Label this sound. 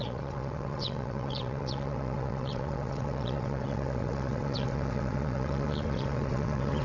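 vehicle engine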